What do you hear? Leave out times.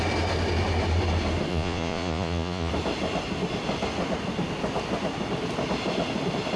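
Diesel-electric locomotive DEL7429 running as it hauls a train of new, unpowered GTX-A electric cars past, its engine a steady low hum under the clatter of the wheels on the rails.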